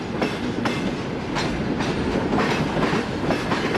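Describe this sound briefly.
Train wheels rolling at low speed over rail joints and points, a dense, irregular clatter of clicks.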